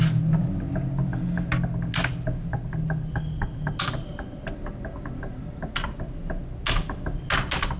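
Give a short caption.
Irregular clicks and taps of a backlit computer keyboard being handled and its keys pressed.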